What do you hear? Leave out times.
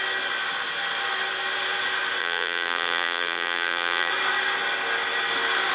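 Perfect Trac joint-cleaning machine's 15-amp saw motor running steadily as it is pushed along a concrete floor joint, cutting out the joint, with a constant high whine.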